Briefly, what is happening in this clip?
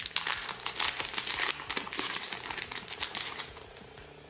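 Foil wrapper of a trading-card booster pack crinkling and tearing as it is pulled open by hand.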